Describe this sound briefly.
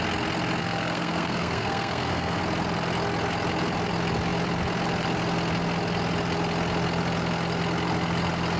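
6.0-litre V8 turbo diesel of a 2003 Ford F250 Super Duty pickup idling steadily.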